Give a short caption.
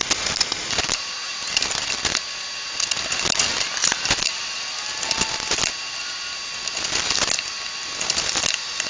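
Plastic cling film crinkling in scattered sharp crackles while breaded cutlets are wrapped.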